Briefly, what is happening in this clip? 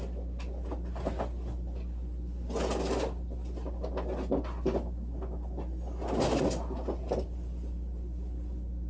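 Handling noises: a few short bursts of rustling and knocking.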